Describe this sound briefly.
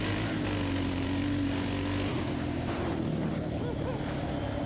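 Quad ATV engine running hard as the quad rides along a dirt track, its pitch rising and falling with the throttle.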